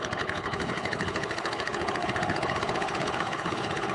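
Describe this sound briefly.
Single-cylinder diesel engines of Kubota RT155 walking tractors (power tillers) running steadily under load while they plough flooded paddy mud.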